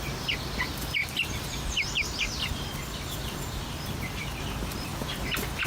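Month-old Faverolles chicks peeping: short, high, falling chirps, a quick string of them in the first few seconds and a few more near the end.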